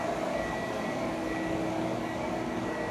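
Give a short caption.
A steady mechanical hum with a faint high whine running through it.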